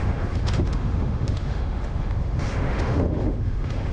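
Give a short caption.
Wind buffeting the microphone of a camera on a downhill mountain bike riding fast over a dirt track, with the tyres rushing over loose dirt and gravel. The noise swells several times, with scattered clicks and rattles from the bike over the bumps.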